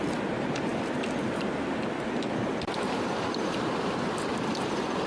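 Steady outdoor hiss with scattered light clicks and crunches from fried crickets being chewed and picked out of a woven basket.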